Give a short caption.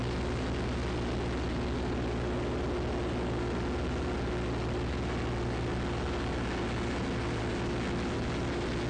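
New Holland compact tractor's diesel engine running loud at high throttle while mowing.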